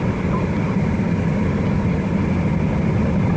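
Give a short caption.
Car engine idling, heard from inside the cabin: a steady low rumble that grows slowly louder.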